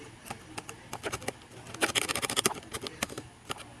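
Laptop touchpad and keyboard clicks: scattered single clicks, with a quick run of clicking about two seconds in.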